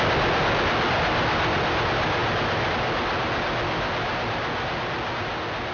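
A dense, rumbling, rushing noise drone with no clear pitch, fading slowly, as ambient sound in a black metal recording.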